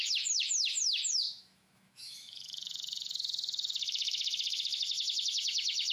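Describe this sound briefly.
Domestic canary singing long phrases of rapid trills that slow into separated notes.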